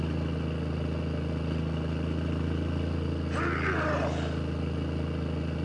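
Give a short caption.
Engine sound of a tractor running.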